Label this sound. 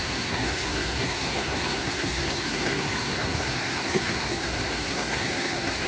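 stream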